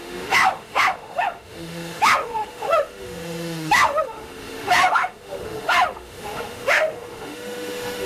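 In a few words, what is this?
dog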